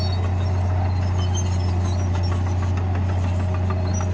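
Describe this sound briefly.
Komatsu crawler bulldozer's diesel engine running steadily under load while pushing earth.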